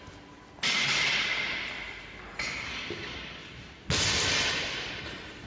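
Two loud heavy impacts about three seconds apart, each followed by a long echo in a large hall, with a lighter knock between them. The second is a 50 kg barbell loaded with bumper plates dropped onto the rubber gym floor.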